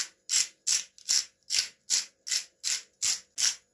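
Hand-held spice grinder being twisted, grinding spice in a steady rhythm of short gritty strokes, about two and a half a second.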